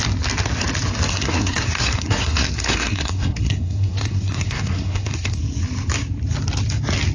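A clear plastic zip-top bag and the foil wrapper of a booster pack crinkling and rustling in the hands as the pack is slid out of the bag, with irregular small crackles throughout.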